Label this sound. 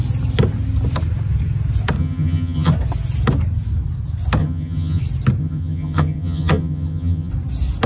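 vegetable peeler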